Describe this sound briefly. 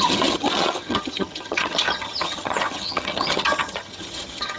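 Shredded cabbage and carrots being tossed and mixed by hand on a metal tray and in an enamel bowl.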